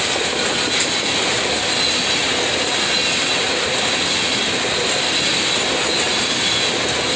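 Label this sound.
freight train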